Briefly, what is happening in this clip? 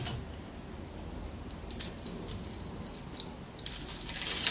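Handling of an estrogen skin patch and its plastic backing liner as the patch is pressed onto the skin: faint crinkles, small clicks and short rustling scrapes.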